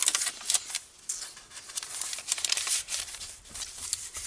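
Paper and cardstock pages of a handmade journal rustling and crinkling as they are turned and handled, with a small card being pulled from a page pocket; a run of short crinkles and soft taps.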